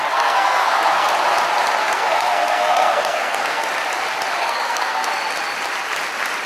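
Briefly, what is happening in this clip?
Theatre audience applauding, with a few voices calling out over the clapping.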